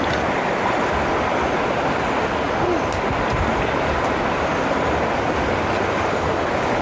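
Steady rushing wind noise, with a short click near the end.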